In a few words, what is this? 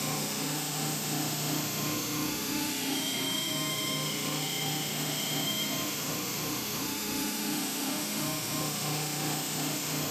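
belt grinder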